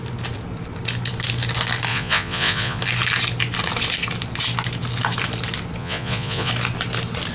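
A Magic: The Gathering Onslaught booster pack's foil wrapper being torn open and crinkled, a dense irregular crackling that starts about half a second in and goes on until near the end.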